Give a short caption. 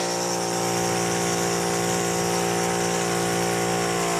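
Corded hammer drill with a masonry bit boring down through a toilet flange's screw holes into a concrete floor, in three long runs.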